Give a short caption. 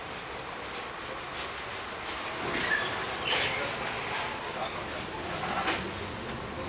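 Tram running along its rails.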